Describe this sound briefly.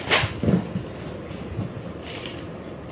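Handling noises of a box of fishing reels being unpacked.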